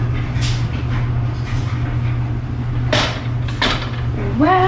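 Kitchen clatter: two sharp knocks a little under a second apart, like a pan or cupboard door, over a steady low hum, then a short rising, wavering call near the end.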